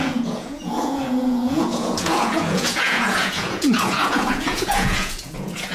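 Dachshund making drawn-out, wavering play growls while it tugs and wrestles with a towel. From about one and a half seconds in, loud scuffling of the towel and the dog mixes with short yips and whines.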